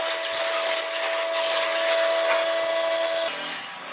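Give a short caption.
A woodworking boring machine runs steadily with a held tone as its bit cuts into a wooden block.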